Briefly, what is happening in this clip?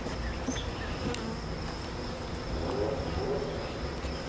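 Many honey bees buzzing around an open hive, a steady hum.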